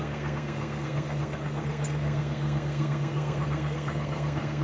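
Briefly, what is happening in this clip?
Large band sawmill running with a steady low hum as its vertical band blade saws through a giant log.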